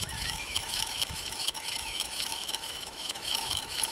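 A flat spade bit boring into the end grain of a sawn log round: a rapid, irregular clicking and scraping chatter of the blade cutting wood.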